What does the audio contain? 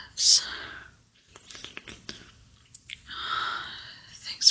Speech > Solo speech
I Can Taste You On My Lips
I can still taste your cum on my lips.
Female, Cum, Daddy, Sexy, Sub, Naughty